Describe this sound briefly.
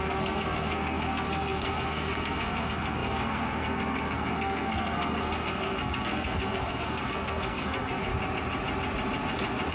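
Diesel engine of a truck-mounted mobile crane running steadily as it holds and slews a suspended load.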